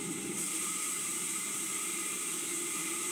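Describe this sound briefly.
Sawmill saw running loudly and steadily with a constant hum.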